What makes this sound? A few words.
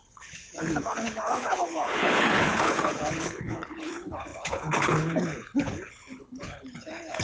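stones knocking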